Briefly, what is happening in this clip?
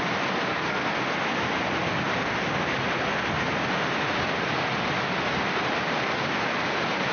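Heavy rain falling steadily, with water streaming off the roof edge onto the wet ground.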